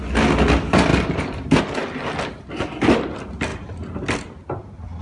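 A plastic baby walker rolling and scooting across a hardwood floor, its wheels and frame giving a string of irregular knocks and thuds.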